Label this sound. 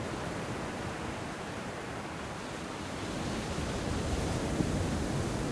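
noise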